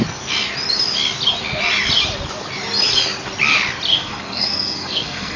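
Small birds chirping and calling, many short high-pitched calls repeating throughout, with a brief low rumble near the start.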